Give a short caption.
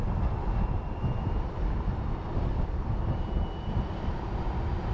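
Steady wind and road rumble of a motorcycle riding at highway speed, heard on a helmet-mounted camera.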